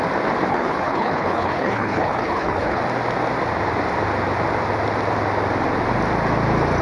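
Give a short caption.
Heavy rain falling steadily on a paved street, a dense even hiss.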